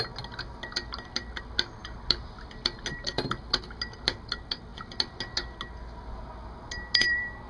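A metal spoon stirring tea in a drinking glass, clinking against the glass in a quick, even run of light ticks, about three a second. Near the end come two louder, ringing clinks.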